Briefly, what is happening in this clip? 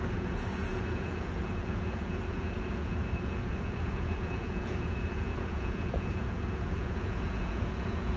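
Steady city street traffic, a low rumble of engines and tyres.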